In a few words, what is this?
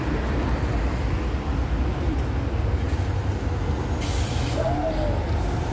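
bus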